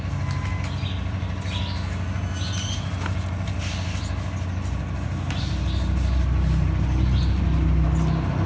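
A steady low motor hum that grows louder toward the end, with scattered short bird chirps over it.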